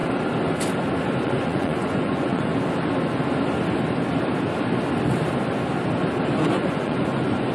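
Steady in-cabin drive noise of a Ford F-150 pickup at highway speed: tyres running on a wet, snowy road, with the engine and the cabin fan blowing. A few faint clicks come through.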